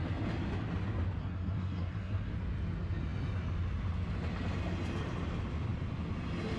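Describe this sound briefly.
Freight train cars rolling past close by.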